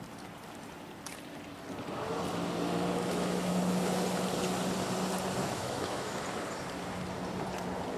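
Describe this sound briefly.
Sea-Doo RXT jet ski engine running as the watercraft moves off across the water.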